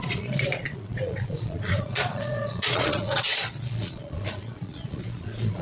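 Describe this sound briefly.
Knife scraping and cutting small pompano on a wooden chopping block, with scattered clicks and knocks as the fish are gutted by hand.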